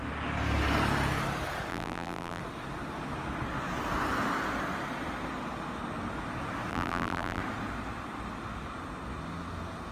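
Road traffic passing close by: three swells of tyre and engine noise over a low steady rumble, the loudest about half a second in, the others around four and seven seconds in.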